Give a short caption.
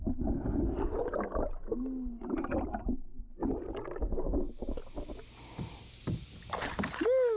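Action-camera microphone dipped under the water beside a kayak: muffled underwater sloshing, gurgling and knocks.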